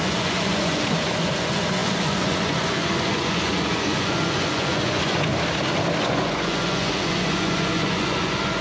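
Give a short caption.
Hyundai tracked excavator's diesel engine running steadily under hydraulic load as the bucket works in the water at the bank, with an intermittent high beeping over it.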